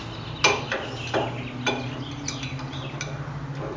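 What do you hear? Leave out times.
Irregular light metal clicks and clinks, about six of them, from an adjustable wrench being worked on the adjuster of a Quaife quick steering rack, over a low steady hum.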